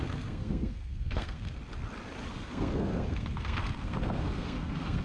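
Wind noise on the microphone and the rolling rumble of a mountain bike's tyres going fast down a dirt trail.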